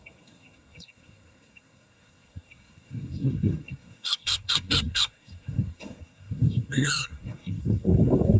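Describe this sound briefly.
Psittacula parakeets calling.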